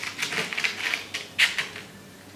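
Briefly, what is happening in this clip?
Cardboard safety-match box being handled: the tray slid open and a wooden match picked out, a string of small scrapes and rattles of the matches in the box.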